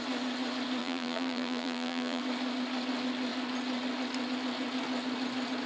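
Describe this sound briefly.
Metal lathe running steadily while a large Morse No. 2 taper-shank twist drill in the tailstock bores into the spinning metal workpiece: a steady hum with an even hiss of cutting over it.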